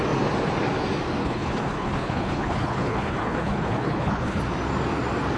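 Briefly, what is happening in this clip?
Antonov An-70's Progress D-27 propfan engines idling, a steady drone with a low hum.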